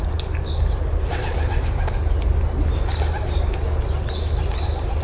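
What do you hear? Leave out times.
Wild birds calling faintly.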